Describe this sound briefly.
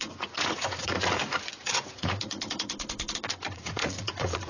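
Crowbar knocking and prying at old lino and floor timbers.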